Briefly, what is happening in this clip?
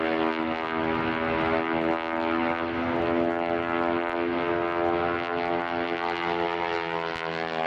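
Aerobatic biplane's piston engine and propeller droning overhead in a steady, even tone whose pitch drifts slightly down and back up as the plane manoeuvres.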